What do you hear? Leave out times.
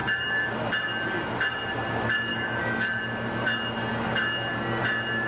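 Nippon Sharyo diesel multiple unit pulling into the platform and slowing to a stop, its diesel engine running steadily under a regular ticking.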